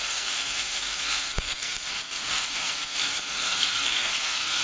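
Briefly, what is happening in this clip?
Boneless chicken pieces sizzling as they fry in hot oil in a pot, a steady hiss.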